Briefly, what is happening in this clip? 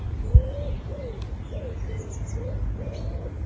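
Birdsong: small birds chirping high and a pigeon cooing a run of low notes, over a steady low rumble.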